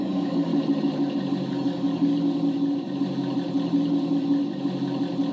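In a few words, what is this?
car engine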